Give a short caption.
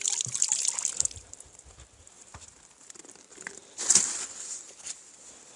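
Lake water splashing and trickling as a landing net is lifted out of the water.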